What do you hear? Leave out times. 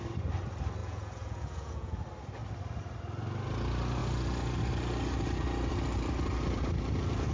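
Honda Cub 125 cc single-cylinder motorcycle engine and exhaust while riding, the note rising and falling with the throttle.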